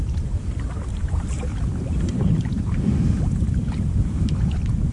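Steady wind noise on a kayak-mounted camera's microphone, with small scattered splashes and drips from a kayak paddle stroking through calm water.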